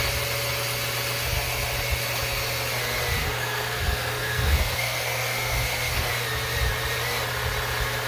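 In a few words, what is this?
oil extractor pump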